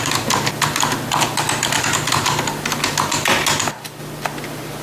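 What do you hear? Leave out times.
Typing on a computer keyboard.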